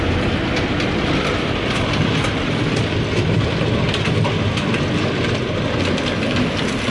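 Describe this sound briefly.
Model freight train running on a model railway: a steady hiss of the locomotive's motor and rolling wheels, with scattered small clicks as the wagons pass over rail joints and pointwork.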